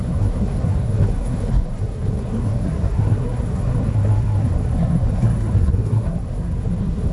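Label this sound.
car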